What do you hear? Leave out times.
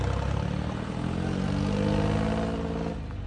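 Tractor engine running hard.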